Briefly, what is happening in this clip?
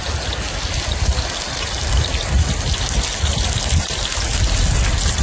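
A knife blade scraping and tapping on a thick wooden board, with a few light clicks, over a steady watery hiss.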